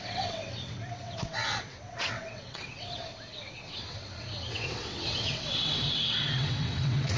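Birds calling in a string of short repeated calls, over a low steady hum that swells about five to six seconds in.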